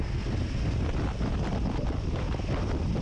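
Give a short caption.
A jump plane's propeller engine running on the ground with a steady low drone.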